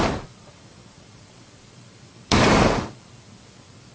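Two heavy bangs about two and a half seconds apart, one right at the start and one about two and a half seconds in, each dying away within half a second.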